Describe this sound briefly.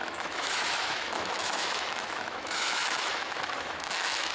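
Fireworks display going off.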